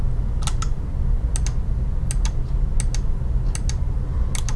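Computer mouse clicking at a steady pace, about one click every three-quarters of a second, with two clicks close together near the end, over a low steady hum.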